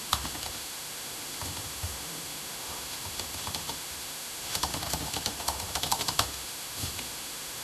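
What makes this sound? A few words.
keyboard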